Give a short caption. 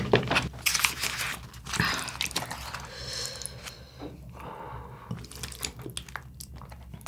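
Close-miked eating sounds of a person chewing braised aged kimchi with pork belly, with wet mouth clicks and bites in quick irregular succession.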